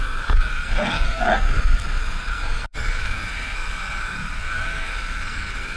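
Action camera underwater: muffled sloshing and thumping of water against the housing, with a faint muffled voice. After a sudden cut about two and a half seconds in, a steady watery hiss.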